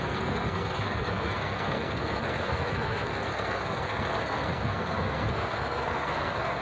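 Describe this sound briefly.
Old Al-Ghazi tractor's diesel engine running steadily under load while it drives a front-mounted wheat reaper through the crop.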